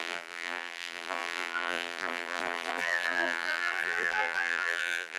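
A man laughing loudly and breathlessly, hardest from about two and a half seconds in for two seconds, inside a cramped plywood maze. Knocks and bumps sound throughout as he and the handheld camera scrape and bump against the plywood panels.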